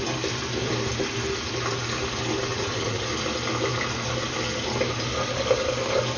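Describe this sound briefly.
Bathroom sink tap running steadily.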